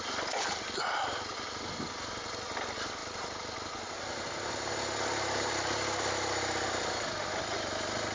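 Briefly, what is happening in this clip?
Dual-sport motorcycle engine running while the bike rides slowly along a rough dirt two-track.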